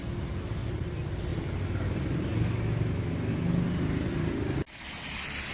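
Low, steady rumble of road traffic for about five seconds, then an abrupt cut to a steady hiss of a wet street.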